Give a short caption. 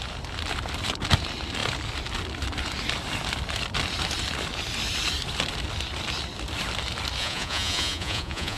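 An inflatable sleeping mat being folded and pressed down to squeeze the air out.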